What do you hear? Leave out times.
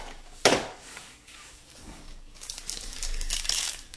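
Foil trading-card packs being torn open and crinkled by hand.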